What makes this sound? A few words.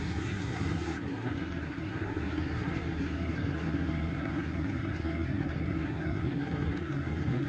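diesel locomotive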